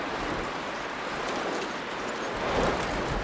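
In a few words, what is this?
noise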